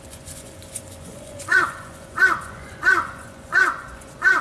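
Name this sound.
crow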